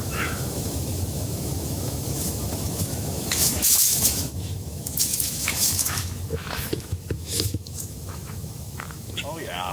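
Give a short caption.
Wind rumbling on the microphone.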